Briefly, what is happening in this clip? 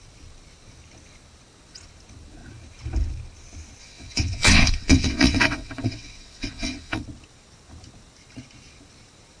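Knocks and bumps on a Hobie Pro Angler kayak while a fish is fought from it.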